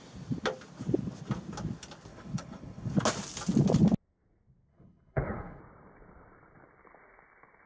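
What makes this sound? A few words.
egg impact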